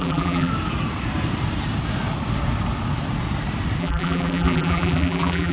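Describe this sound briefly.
Several motorcycle V-twins idle and pull away across a parking lot.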